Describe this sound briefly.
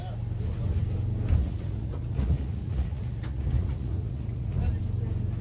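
A boat's engine running steadily, heard from inside the wheelhouse, with some indistinct voice over it.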